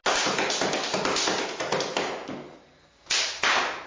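A rapid, dense run of taps that fades away about three seconds in, followed by a fresh burst of taps.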